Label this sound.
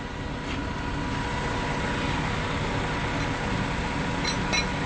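tow chain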